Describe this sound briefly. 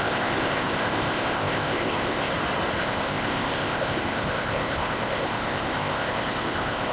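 Mountain stream water rushing steadily down a small slide waterfall over a sloping rock slab and through a little cascade between boulders.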